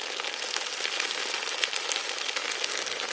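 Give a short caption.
Grass and brush fire crackling: a steady hiss dotted with many small sharp pops.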